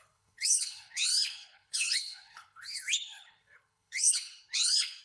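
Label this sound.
parakeet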